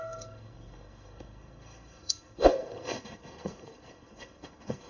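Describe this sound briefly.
Plastic shrink wrap and packaging being torn and crinkled while a cardboard box is opened and its contents unpacked, with scattered knocks and clicks from handling.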